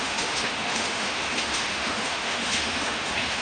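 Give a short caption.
Steady drizzle falling on leafy plants, with many scattered sharp drip ticks over an even patter.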